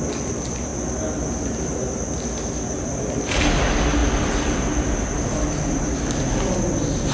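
Crickets chirping in a steady high-pitched trill. About three and a half seconds in there is a knock, then low rumbling as a person walks past close to the camera on the concrete floor.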